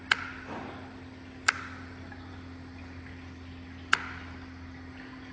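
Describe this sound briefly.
A faint steady hum.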